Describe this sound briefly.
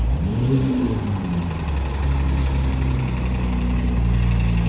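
McLaren 765LT Spider's twin-turbo V8 idling steadily.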